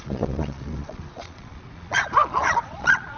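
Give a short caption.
A small dog, a papillon, barking and yipping: one sharp bark early on.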